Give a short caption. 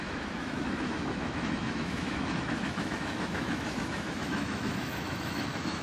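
Norfolk Southern mixed freight train's cars rolling past with a steady rumble, steel wheels clicking faintly over the rail joints.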